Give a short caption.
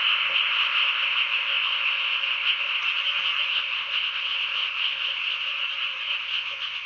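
Loud, unbroken chorus of many frogs calling at once, a dense din of overlapping croaks.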